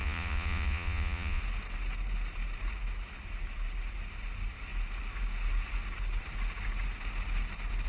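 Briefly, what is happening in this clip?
Wind buffeting an action camera mounted on the outside of a moving vehicle, a steady low rumble mixed with tyre and road noise as the vehicle drives along at speed.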